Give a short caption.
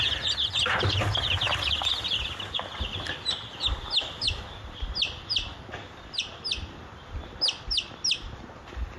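Baby chicks peeping.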